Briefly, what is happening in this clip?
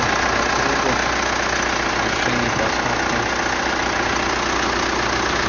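Hyundai Santa Fe's four-cylinder common-rail diesel (CRDi 16V) idling steadily under an open hood, running well.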